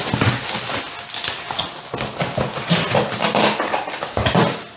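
Plastic bubble wrap rustling and crinkling as a tightly wrapped bundle is pulled out of a cardboard shipping box and handled, with a few sharper crackles.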